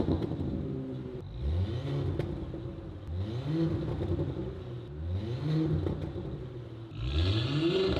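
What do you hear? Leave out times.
Porsche Cayenne E3 3.0T's turbocharged 3.0-litre V6 revved repeatedly while standing still, through an ARMYTRIX valvetronic exhaust with decatted downpipe.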